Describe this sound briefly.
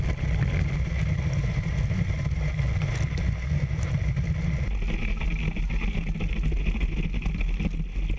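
Steady loud rush of water spray and wind on an action camera riding among water-skiers being towed at speed.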